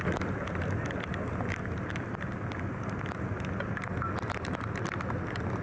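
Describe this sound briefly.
Steady outdoor noise with wind buffeting the microphone over a low, even hum, peppered with many small clicks.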